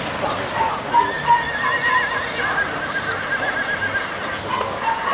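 An animal's long call with a wavering pitch, in two parts, the second a little lower.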